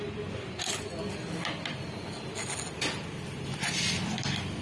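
Light clicks and taps, about six scattered through, as a pen is turned by hand in its presentation box, over a faint background murmur of voices.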